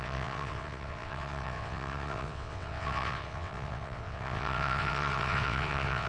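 Heavy diesel truck engine running steadily while the truck wades through deep water. A rushing noise over it grows louder about four and a half seconds in.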